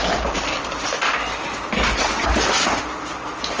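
Cardboard boxes of books being handled: a box lid lifted off and set down, with several soft thumps and knocks and cardboard rustling in between.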